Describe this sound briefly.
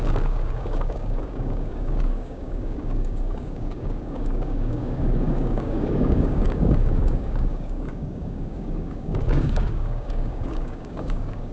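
Toyota FJ Cruiser's horn: a brief toot.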